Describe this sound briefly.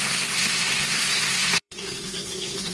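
Masala-coated fish shallow-frying in hot oil on a cast-iron tawa: a loud, steady sizzle that starts as the fish goes into the oil.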